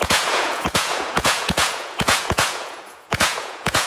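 A 9mm Alien Retro open-division competition pistol firing fast strings of shots, mostly in quick pairs of two close together, about seven pairs over four seconds, each shot trailed by a short echo.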